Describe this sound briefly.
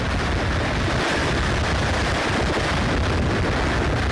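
Floodwater rushing through the open spillway gates of a dam and down the river in a loud, steady wash, with wind buffeting the microphone.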